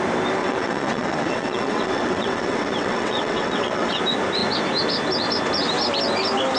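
Newly hatched chicks peeping over a steady rushing background noise: a few scattered peeps at first, then a quick run of peeps from about five seconds in.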